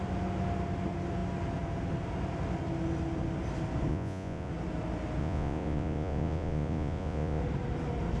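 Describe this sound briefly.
Dennis Dragon double-deck bus driving, heard from inside the lower-deck saloon: a steady engine and road drone whose low engine note steps up and down several times.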